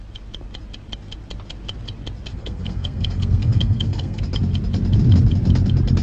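Steady mechanical ticking of an aircraft cockpit clock, about five ticks a second. A low hum swells up under it from about halfway through.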